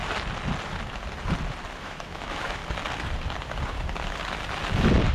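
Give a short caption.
Heavy rain falling steadily, a dense even hiss, with gusts of wind buffeting the microphone in low rumbles.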